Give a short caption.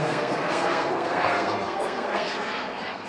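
Turbine engine of a large radio-controlled F-104 Starfighter model jet flying past overhead. A loud jet roar sweeps down in pitch and fades steadily as the model flies away.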